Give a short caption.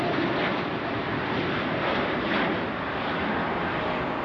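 Steady noise of jet airliner engines.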